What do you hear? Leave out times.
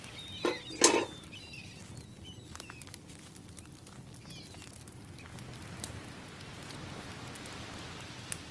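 Outdoor ambience: small birds chirping over a steady rushing hiss.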